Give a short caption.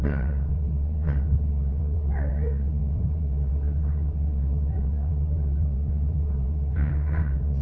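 Refrigerator running with a steady low hum, heard from inside the closed fridge, with a handful of short sharp clicks or knocks scattered through it.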